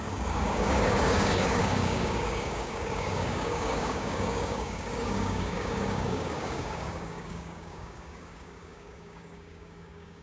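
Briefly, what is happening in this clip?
CrossCountry Voyager diesel-electric multiple unit passing through the station at speed without stopping.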